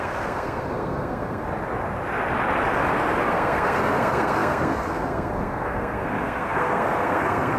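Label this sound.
ocean waves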